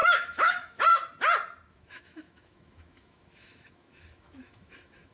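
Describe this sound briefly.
Yorkshire Terrier barking.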